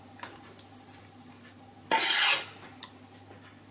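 A spoon scraping meat sauce out of a frying pan: one loud scrape about two seconds in, with a few faint clicks of the spoon against the pan around it.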